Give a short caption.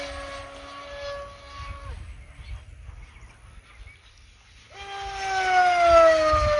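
Electric RC hotliner (Yuri Composites X-Plus with a Brotherhobby 3115 1200 kV motor turning a Powercroco 7x13 propeller on 6S) making two high-speed passes.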